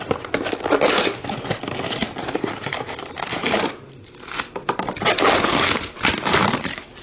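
Cellophane shrink wrap crinkling and tearing as it is peeled off and crumpled from a trading-card blaster box, in irregular bursts with a brief lull about halfway through.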